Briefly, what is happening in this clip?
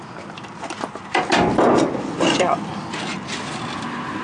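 Irregular metal knocks, clunks and scraping from a seized front brake drum on a 1967 Ford Galaxie 500 being twisted and pried loose; the brake shoes are rusted to the drum after years of sitting.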